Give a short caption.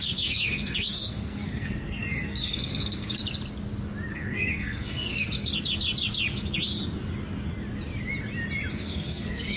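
Small songbirds singing and chirping.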